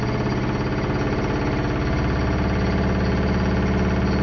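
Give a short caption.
Haier HLC1700AXS washer-dryer combo in its final spin.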